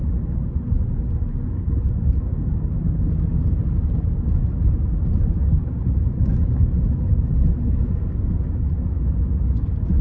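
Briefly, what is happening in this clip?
Rolls-Royce Silver Spirit on the move: a steady low rumble of engine and road noise.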